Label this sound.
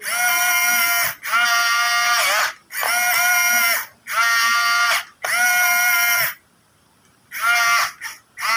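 gear motor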